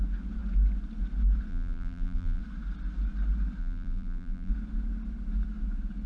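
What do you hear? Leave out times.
A 2007 Jeep Wrangler Unlimited is driven slowly along a rough dirt off-road trail, giving a steady low engine rumble with a few louder thumps.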